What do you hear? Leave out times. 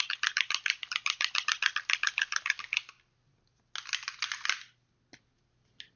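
A Distress Mica Stain spray bottle being shaken hard.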